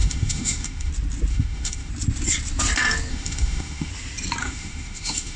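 Wood fire burning in a small stove: faint, irregular crackles and pops, the sharpest about two and a half seconds in.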